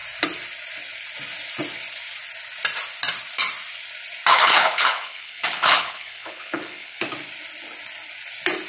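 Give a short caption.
Tomatoes, onions and fermented black beans (tausi) sizzling as they are sautéed in a frying pan, with a metal spoon stirring them and knocking and scraping against the pan at irregular moments throughout.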